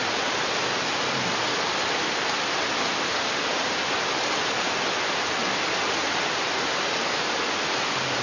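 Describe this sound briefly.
Steady rain falling in a forest, an even, unbroken hiss.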